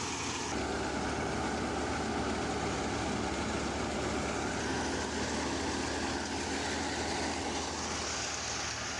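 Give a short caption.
Tractor-driven threshing machine running steadily under load, threshing mustard, with the tractor's engine humming under the machine's noise.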